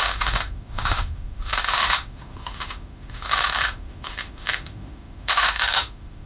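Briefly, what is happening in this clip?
A series of about nine short rasping, crinkling noises as a toddler handles plastic toy food pieces and the clear plastic bag on her lap.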